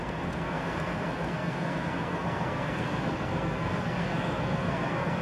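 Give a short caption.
Outbound container ship's engines giving a steady low drone as it passes close by, over a constant haze of wind noise.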